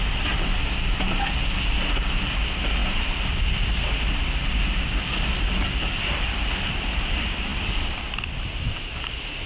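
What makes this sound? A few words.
train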